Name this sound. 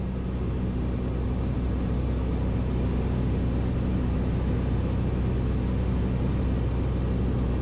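light aircraft engine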